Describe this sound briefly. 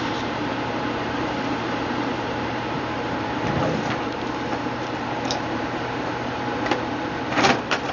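Steady background hum with a constant low pitch, broken by a few short clicks.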